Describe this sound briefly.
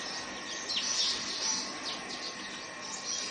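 A dense chorus of many small songbirds chirping and twittering without pause, short high notes overlapping one another throughout.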